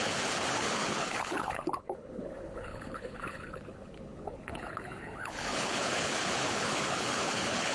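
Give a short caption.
Steady rushing of the Skradinski buk waterfalls on the Krka River, heard at the water's surface.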